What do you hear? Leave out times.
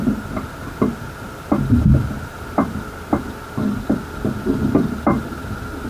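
Underwater sound picked up by a submerged camera in a crab pot.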